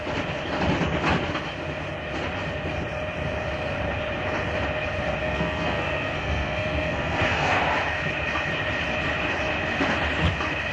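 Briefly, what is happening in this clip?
Class 310 electric multiple unit running on the line.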